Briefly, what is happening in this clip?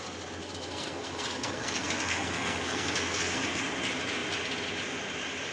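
Bangladesh Railway diesel-hauled passenger train passing close by.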